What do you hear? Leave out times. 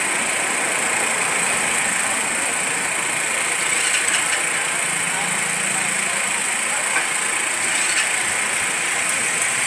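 Steady street noise: engines running and indistinct voices mixed into a constant hiss.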